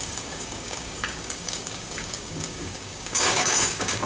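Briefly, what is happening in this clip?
A garlic-and-onion soffritto sizzling faintly in a frying pan, with light clinks of kitchen handling.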